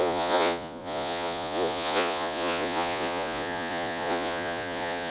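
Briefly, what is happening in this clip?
Cardboard box being handled and slid across a tabletop.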